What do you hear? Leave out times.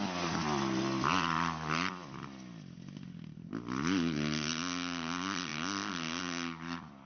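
Motocross dirt bike engines revving hard, the pitch climbing and dropping again and again with throttle and gear changes as bikes pass in several loud runs with short lulls between.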